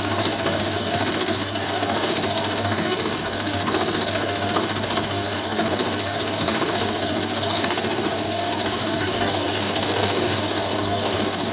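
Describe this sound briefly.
Myford ML7 lathe running with an end mill in the chuck, milling a slot in a metal component: steady motor and gear hum with cutting noise.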